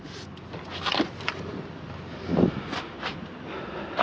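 Handling noises around a car: scattered light clicks and knocks, and a dull thump about two and a half seconds in.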